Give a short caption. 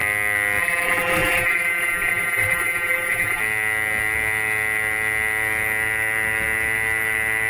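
Race runabout's engine running flat out at a high, steady pitch that wavers slightly now and then, with a rush of water under it, heard from inside the cockpit.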